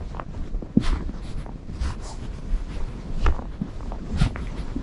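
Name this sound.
horse hooves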